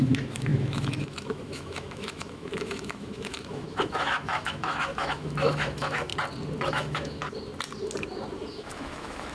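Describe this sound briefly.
Noodles, rice cakes and sauce simmering and bubbling in a frying pan.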